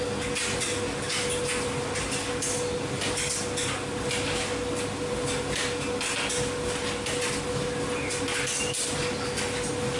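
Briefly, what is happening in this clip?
Speed Queen front-load washer tumbling a wash load: a steady motor hum at one pitch under irregular clicks and knocks from the load turning in the drum.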